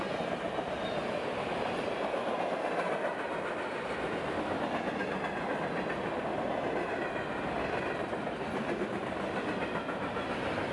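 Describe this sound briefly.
Freight cars of a long train rolling past close by: a steady rumble and rattle of steel wheels on rail.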